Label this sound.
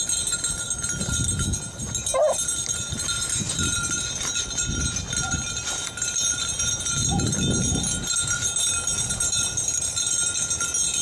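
dog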